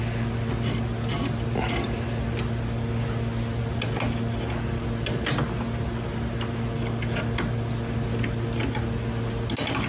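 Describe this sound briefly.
Scattered metallic clicks and clinks of snowmobile engine parts and cables being handled.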